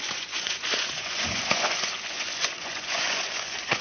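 Bubble-wrap packaging crinkling and rustling as it is handled, with a few sharp clicks.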